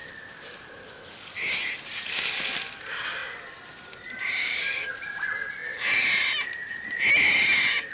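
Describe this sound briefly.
Ten-day-old Bengal tiger cub calling.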